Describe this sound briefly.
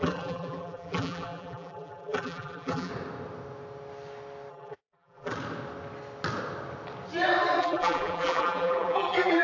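A basketball bouncing on a hardwood gym floor: single bounces, unevenly spaced, each ringing out in the large hall.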